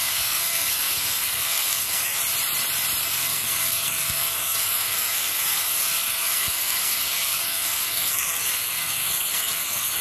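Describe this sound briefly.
Electric angle grinder with a sanding disc running steadily against a wooden machete handle, shaping it: a continuous hiss of abrasion over the motor's steady whine.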